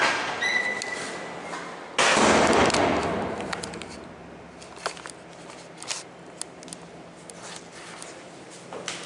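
A heavy door slams shut about one and a half seconds in with a loud bang that rings out for a second or more, after a brief squeak. Faint scattered footstep taps follow.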